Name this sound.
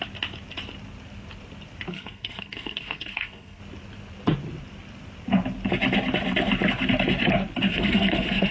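toothbrush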